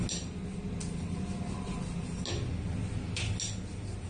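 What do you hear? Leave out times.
Wooden rolling pin rolling dough out on a stone countertop, with about six sharp knocks as the pin strikes the counter, over a steady low hum.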